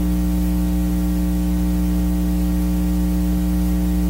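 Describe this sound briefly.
Steady electrical mains hum: a low drone with a stack of buzzing overtones and faint hiss, never changing. It is noise on the soundtrack of a silent film transfer.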